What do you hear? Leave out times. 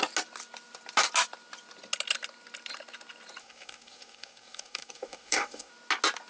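Scattered clicks, taps and rattles of hand tools on fasteners and hard plastic parts in a car's engine bay, as the air-intake assembly, its tubes and covers are unfastened and lifted out.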